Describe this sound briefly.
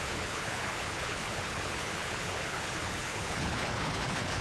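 River rapids in high spring flow.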